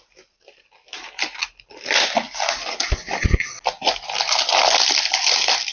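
Fresh banana leaves crinkling and rustling in irregular bursts as they are folded and pressed down over a cooking pot, with two brief low thumps a little over two and a half seconds in.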